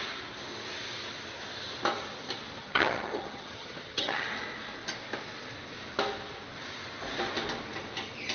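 Irregular sharp clicks and knocks of hard, metal-sounding parts while a breaker panel is being worked on, with a quick cluster of clicks near the end, most likely as its cover is fitted.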